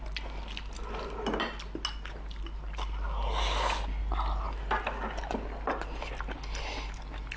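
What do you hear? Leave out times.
Close-miked eating sounds: chewing and biting, with frequent short sharp clicks scattered throughout, over a steady low hum.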